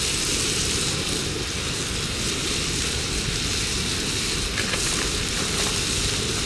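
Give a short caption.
Beaver meat sizzling steadily on a griddle plate over a camp stove.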